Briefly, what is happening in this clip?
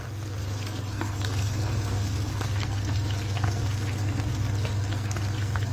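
Chicken lollipops deep-frying in hot oil in a kadai: a steady sizzle with fine crackling. A low steady hum runs underneath.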